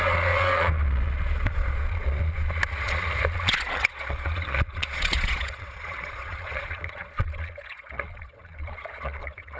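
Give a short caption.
Yamaha Superjet stand-up jet ski's two-stroke engine running hard, its note rising and falling.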